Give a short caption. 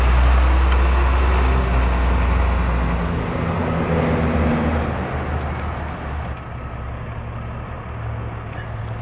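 International DT466 six-cylinder turbo diesel of a 1993 International 4700 bucket truck, running as the truck moves, its low note stepping up and down in pitch a few times.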